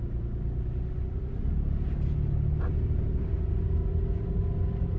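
Car running: a low steady rumble with a faint hum, and a light click about three seconds in.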